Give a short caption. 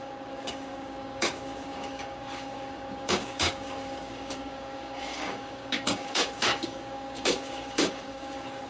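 Air hockey mallets and puck clacking sharply and irregularly, with quick rallies of several hits in a row, over the steady hum of the table's air blower.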